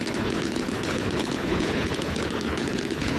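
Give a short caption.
Fireworks going off in a dense, unbroken barrage of bangs and crackling over a heavy low rumble.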